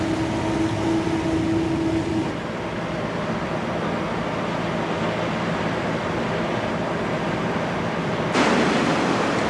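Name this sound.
surf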